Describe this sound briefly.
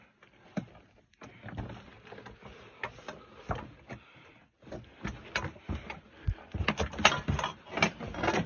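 Irregular footsteps crunching and scraping on loose rock and gravel, with knocks and rustling of handling, in runs broken by short pauses.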